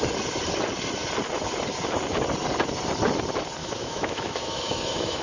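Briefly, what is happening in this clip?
Diesel engine of a Volvo L35GT wheel loader running steadily under load while its front-mounted Tokvam snowblower churns and throws snow. A few sharp knocks stand out over the even din.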